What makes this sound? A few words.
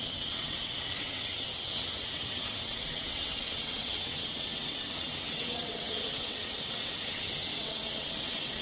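hiss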